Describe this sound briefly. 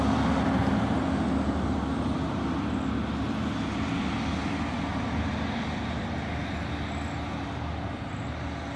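Garbage truck's diesel engine running steadily along the road.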